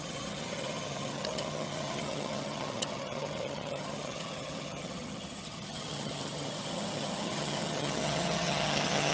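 A Chevrolet 427 cubic-inch V8 gas engine running near idle, with a whine that slowly rises and falls in pitch twice. It grows louder in the last couple of seconds.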